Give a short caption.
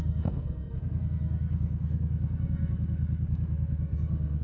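Yamaha MT-07 parallel-twin engine running at low speed as the motorcycle rolls slowly to a stop.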